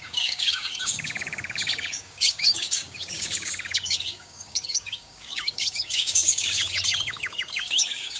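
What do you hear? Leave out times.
A group of budgerigars chattering.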